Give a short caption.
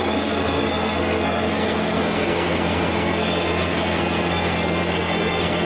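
Fendt Favorit tractor's diesel engine running steadily under load as it drives over and compacts chopped grass on a silage clamp, with a Krone loader wagon unloading grass behind it.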